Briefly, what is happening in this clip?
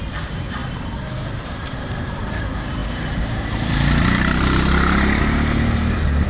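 Street traffic noise from a road alongside.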